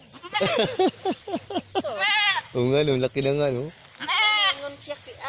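Young goat bleating: several quavering calls, two of them high-pitched, with lower calls between.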